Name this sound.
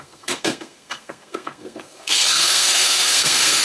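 drill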